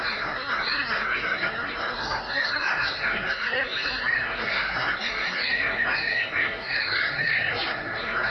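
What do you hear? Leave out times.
Many caged white-rumped shamas singing at once: a dense, continuous tangle of chirps, trills and whistles.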